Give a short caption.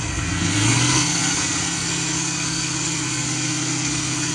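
Car engine idling and being revved several times, each rev climbing in pitch and falling back.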